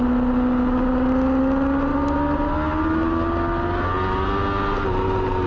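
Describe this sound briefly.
Kawasaki ZX-10R inline-four engine at track speed. Its revs ease off and hold through the slower corners.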